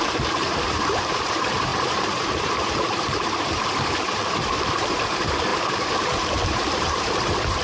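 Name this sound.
stream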